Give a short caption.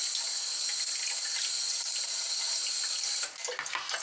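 Stainless kitchen knife blade being stroked rapidly back and forth across a coarse whetstone, making a gritty scraping rasp.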